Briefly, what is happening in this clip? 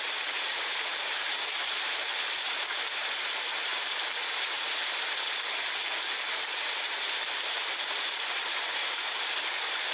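Steady hiss of rain falling, heard from inside a car.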